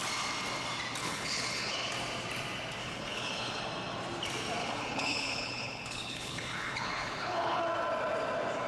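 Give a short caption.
Badminton rally in a large echoing hall: sharp cracks of rackets striking the shuttlecock, many short high squeaks of shoes on the court floor, and a steady low hum underneath.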